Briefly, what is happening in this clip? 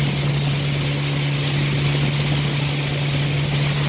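Motorboat engine running with a steady hum.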